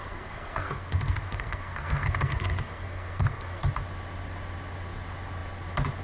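Computer keyboard keystrokes: a quick run of typing through the first three seconds, then a few single key presses, over a faint steady low hum.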